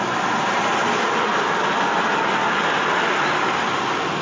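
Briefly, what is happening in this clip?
A car driving past on the street.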